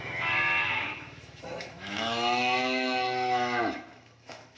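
Cattle mooing: a short moo about half a second in, then a longer moo of about two seconds that starts around the two-second mark.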